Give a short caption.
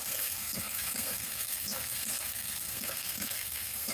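Chopped onions frying in hot oil in a metal kadai, a steady sizzle.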